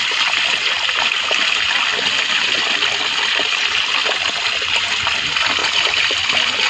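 Thin stream of water pouring steadily from a channel cut in mud into the pooled water of a woven bamboo basket trap, a continuous splashing trickle.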